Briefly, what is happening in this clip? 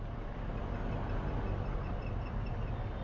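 Benelli TRK 502X parallel-twin motorcycle engine running steadily while riding in city traffic, with wind and road noise on the helmet microphone. A faint high pipping repeats through most of it.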